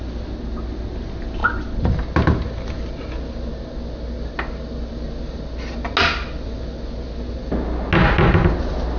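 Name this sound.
water tap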